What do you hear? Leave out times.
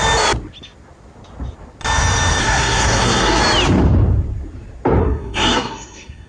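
Power drill driving screws into metal roof panels in three runs.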